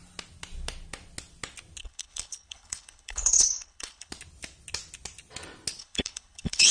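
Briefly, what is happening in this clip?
Caged masked lovebird giving five short, shrill calls, spread out with long gaps, over a steady patter of quick faint clicks.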